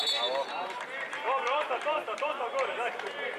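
Men's voices calling and shouting across a football pitch, with a short, high referee's whistle blast just after the start.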